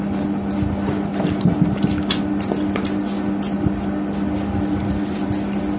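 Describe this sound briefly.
Eating with the hand from a steel plate.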